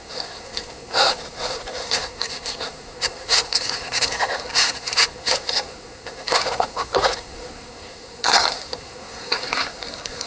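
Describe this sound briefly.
Scattered scraping, rubbing and clicking on the camera body as it is moved and handled.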